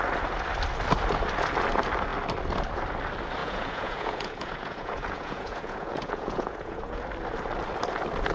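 Wind rushing over the microphone while riding an electric scooter, with many small knocks and rattles and a faint steady whine.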